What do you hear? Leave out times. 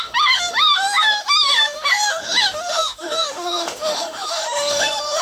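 A litter of beagle puppies crying and yelping all at once, a dense chorus of overlapping high-pitched calls that never lets up.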